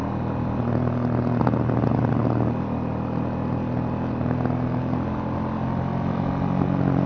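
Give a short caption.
2018 KTM 790 Duke's parallel-twin engine under way through its stock exhaust, the revs climbing and easing off several times with the throttle and gear changes.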